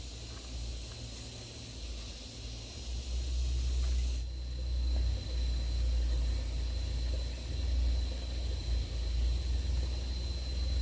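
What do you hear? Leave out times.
Sharp knocks of hand-tool strikes on bamboo. A few come in short groups late on.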